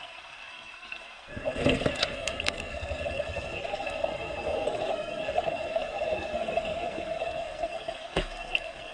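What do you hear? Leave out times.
Toilet tank draining through a dual-flush converter valve on a full flush, with steady water rushing.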